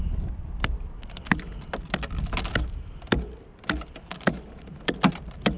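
Hatchet chopping a hole in thin lake ice, about two inches thick, beside a kayak: repeated sharp cracking strikes, two or three a second, with the ice splintering.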